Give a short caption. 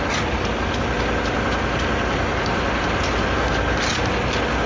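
Heavy diesel engine of a concrete pump truck running steadily during a slab pour, with many short, sharp clicks and knocks over it.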